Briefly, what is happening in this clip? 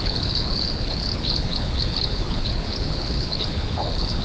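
Night chorus of crickets, a continuous high-pitched chirping trill.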